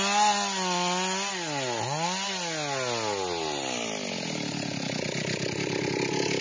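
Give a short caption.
Stihl two-stroke chainsaw ripping lengthwise along a log at full throttle.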